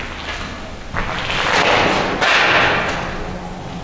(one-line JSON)
{"title": "ruin of german ammunition factory in Ludwikowice Klodzkie, Poland", "date": "2009-10-17 11:11:00", "description": "inside a bunker, jamming with the materials on the ground", "latitude": "50.63", "longitude": "16.49", "altitude": "526", "timezone": "Europe/Berlin"}